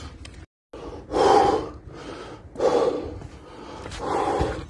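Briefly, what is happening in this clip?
A man breathing hard after heavy deadlifts.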